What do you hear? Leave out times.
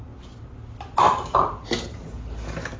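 Plastic kitchenware clattering on a countertop.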